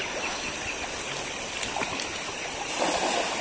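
Shallow river running over stones, with a cast net splashing down onto the water about two and a half seconds in, the loudest moment.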